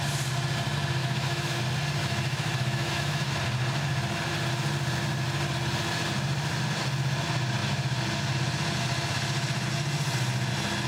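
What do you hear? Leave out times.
Mid-train helper diesel-electric locomotives (Montana Rail Link EMD SD70ACes) working under load as the coal train climbs the grade.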